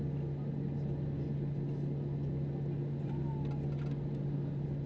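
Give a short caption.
Airbus A320 jet engines at takeoff power heard from inside the cabin during the takeoff roll.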